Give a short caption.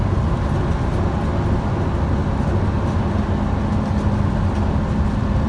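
Scania N230UD OmniCity bus's five-cylinder diesel engine running steadily as the bus drives along at speed, heard from inside the passenger saloon with road noise.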